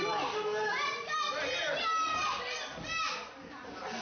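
Several high-pitched voices, children's, shouting and yelling from the crowd, overlapping one another and easing off near the end.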